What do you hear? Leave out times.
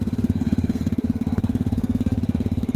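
Small off-road vehicle engine idling steadily.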